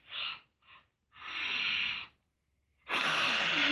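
A person's loud breathy exhales, hissed out with no words: three short puffs in the first second, then a longer breath, then the loudest and longest one near the end.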